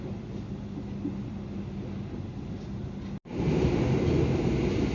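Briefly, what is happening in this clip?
Passenger train running on the rails: steady wheel-and-track noise with now and then a sharper click.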